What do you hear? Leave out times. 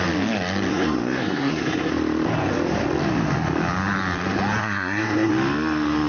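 KTM dirt bike engine racing on an arenacross track, its pitch rising and falling over and over with throttle and gear changes, with other riders' motocross bikes running close by.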